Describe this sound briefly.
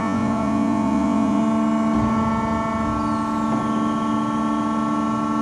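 Akyapak AHS 20/25 four-roll hydraulic plate bending machine running, its motors giving a steady hum made of several constant tones.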